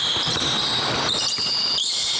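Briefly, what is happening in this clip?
Basketball play on a hardwood gym court: the ball bouncing and players' footsteps, heard through a player's body-worn mic.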